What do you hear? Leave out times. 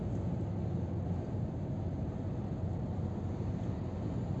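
Scania R500 truck cruising at motorway speed, heard from inside the cab: a steady low engine drone with tyre and road noise, unchanging throughout.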